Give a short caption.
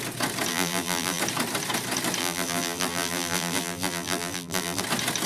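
Typewriter being typed on fast and without letup, the keys striking in a dense clatter.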